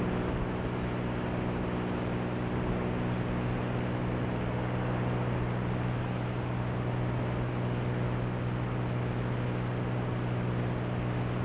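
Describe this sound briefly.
Single-engine propeller airplane in steady cruise: a constant low engine and propeller drone under a loud rush of airflow over the wing-mounted camera, unchanging throughout.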